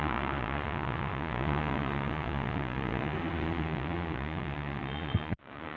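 Diesel truck engine running as the truck passes close by on a wet road, with a steady hiss over it. The sound cuts off abruptly near the end and gives way to quieter, steady road noise.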